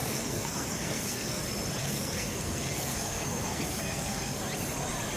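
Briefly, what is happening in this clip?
Insects trilling in chorus.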